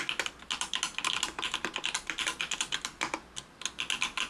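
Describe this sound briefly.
Steady fast typing on an Octagon V3 mechanical keyboard with stock, unlubricated Everglide Amber Orange 58 g linear switches in an aluminium plate, under GMK keycaps: a rapid stream of keystroke clacks broken by a few short pauses.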